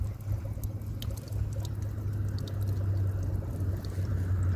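Water trickling in a thin stream from the spout of a plastic water tank over a gutted goby being rinsed by hand to wash off its slime, with a steady low rumble underneath.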